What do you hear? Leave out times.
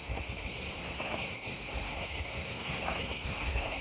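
Steady high-pitched chorus of insects chirring in the trees.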